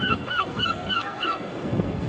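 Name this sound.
bird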